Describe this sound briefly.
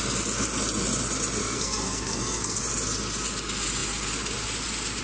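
Massey Ferguson 385 tractor's four-cylinder diesel engine running steadily as it pulls a mower through straw, growing gradually fainter as the tractor moves away.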